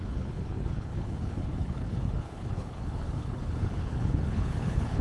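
Dual-cab 4WD ute's engine running as it drives slowly down a soft sand track, a steady low rumble mixed with wind buffeting the microphone.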